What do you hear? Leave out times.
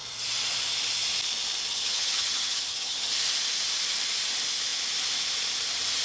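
Marinated chicken skewers sizzling on a charcoal grill.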